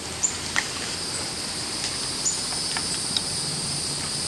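Steady high-pitched insect chirring in the background, with a few faint clicks.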